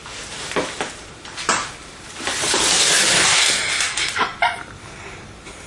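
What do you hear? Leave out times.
A dog rummaging with its head in a paper gift bag: the paper crinkles and rustles in short bursts.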